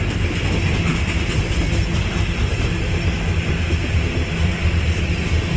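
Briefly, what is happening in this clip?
A CSX freight train of open hopper cars rolling past with a steady low rumble of wheels on rail. Several short, high wheel squeals cut through.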